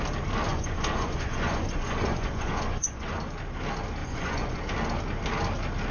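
Semi-trailer landing gear being cranked up by hand, the crank turning the gearbox with a steady run of clicking and ratcheting. One sharp clack comes about two and a half seconds in.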